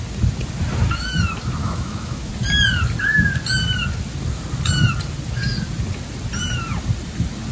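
Small kittens mewing: about seven short, faint, high-pitched mews in a row, each rising then falling in pitch.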